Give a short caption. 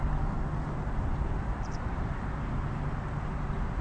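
Outdoor city ambience.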